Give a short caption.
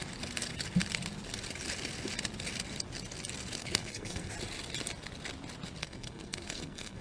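Construction-paper strips rustling and crinkling as they are threaded and pushed down around a woven paper basket, with small scattered taps and scrapes of paper.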